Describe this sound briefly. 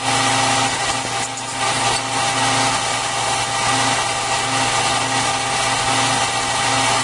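Belt grinder running steadily with a steel tomahawk head, forged from a ball peen hammer, held against the moving abrasive belt, a constant motor hum under the rasp of the belt on the metal. The rasp dips and swells as the piece is moved across the belt.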